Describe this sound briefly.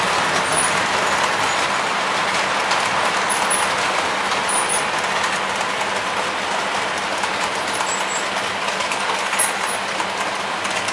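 Several H0-scale model trains running at once on a layout: a steady rolling hum of small electric motors and wheels on the track.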